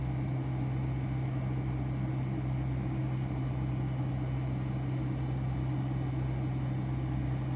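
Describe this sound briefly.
Steady in-cabin noise of a Boeing 757-200 climbing after takeoff, heard beside the wing: its Pratt & Whitney PW2037 turbofans hold a constant low drone with a faint steady high whine, over the even rush of air past the fuselage.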